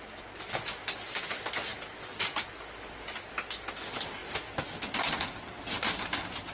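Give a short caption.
Split bamboo strips clicking and rattling against each other as they are woven by hand into a lattice panel.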